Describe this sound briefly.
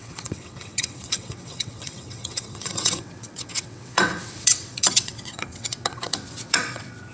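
Light metallic clicks and clinks, scattered and irregular: a hex key and the steel socket head cap screws that hold the actuator's motor down, being loosened and drawn out.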